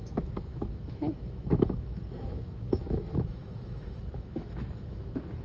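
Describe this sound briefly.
Handling noise of a camera tripod being moved and set in place: scattered light knocks and clicks.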